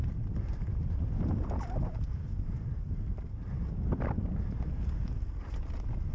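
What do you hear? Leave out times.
Wind buffeting the microphone in a heavy, continuous low rumble, with the irregular knocks and rattles of a Norco Aurum downhill mountain bike riding fast over a rough, rooty and rocky trail.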